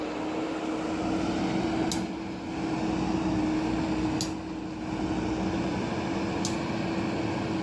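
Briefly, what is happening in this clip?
JCB backhoe loader's diesel engine running steadily as the machine works.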